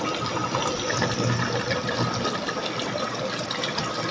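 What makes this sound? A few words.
simmering pot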